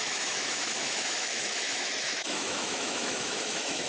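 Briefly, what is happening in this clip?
Small waterfall splashing into a rocky pool.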